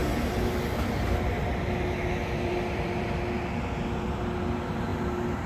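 Loram rail grinder train rolling past and drawing away: its diesel engines run with a steady low drone under the rumble of the train on the rails. The higher-pitched noise dims about one and a half seconds in as the train moves off.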